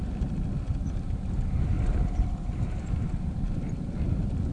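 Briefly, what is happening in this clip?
Honda outboard motor running at trolling speed: a steady low drone with a faint constant hum above it.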